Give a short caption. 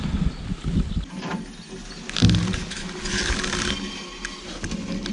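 A fishing net tangled with branches being hauled out of the river over the side of a metal boat: water splashing and dripping, with knocks and scrapes of net and wood against the hull.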